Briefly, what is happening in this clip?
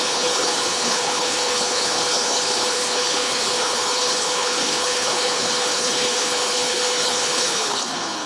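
Carpet cleaner's suction motor running steadily with a constant whine while its hand tool wets the rug.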